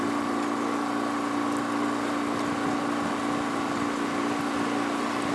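Boat motor running steadily under way: an even hum with two held tones over a wash of water noise.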